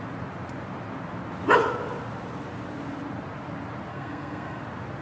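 A dog barks once, loudly, over a steady background hiss of outdoor ambience.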